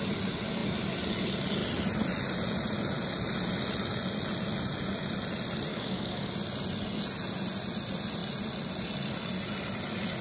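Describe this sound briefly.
A 3 kW handheld fiber laser welder with wire feed welding steel: a steady high-pitched hiss from the weld, over a faint low hum.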